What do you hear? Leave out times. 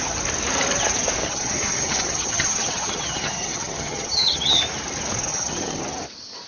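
Outdoor natural ambience.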